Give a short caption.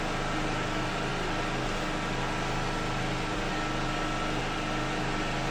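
A steady machine hum over an even hiss, holding unchanged throughout, with several low droning tones and a faint higher whine.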